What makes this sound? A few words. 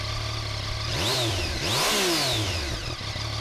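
motorcycle exhaust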